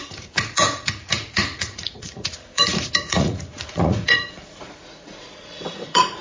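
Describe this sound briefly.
Spoon stirring chopped avocado chutney in a glass mixing bowl: irregular clinks and scrapes of the utensil against the glass.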